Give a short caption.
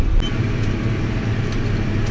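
Farm vehicle engine droning steadily, with light rattling clicks over it.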